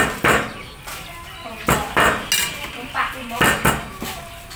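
Knife chopping raw pork on a chopping board to mince it: sharp, separate chops in irregular clusters, about eight in all.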